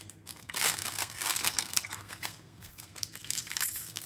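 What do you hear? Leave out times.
Foil wrapper of a baseball card pack being torn open and crinkled, in repeated bursts of crackling rustle with short pauses between, and cards being handled.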